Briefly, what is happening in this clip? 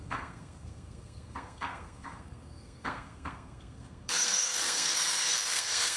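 Construction work.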